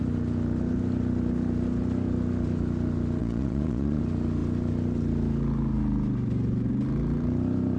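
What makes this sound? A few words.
ATV engine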